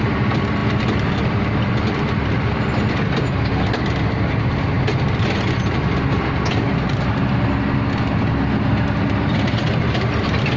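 Truck's diesel engine running steadily as it drives, heard from inside the cab, with scattered clicks and rattles of the cab and body.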